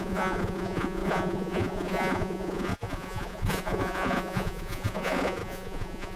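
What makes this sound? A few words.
snips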